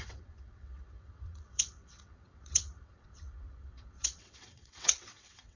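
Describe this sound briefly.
A brief rustle of bubble wrap.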